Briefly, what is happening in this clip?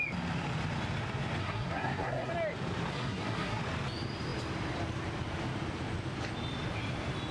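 Busy street traffic with steady engine and road noise, and motorbike and car horns tooting over and over throughout.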